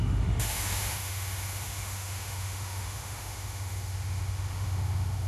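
A vehicle engine idling with a steady low hum. A steady hiss comes in abruptly under half a second in.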